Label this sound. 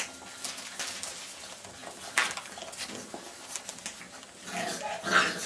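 puppy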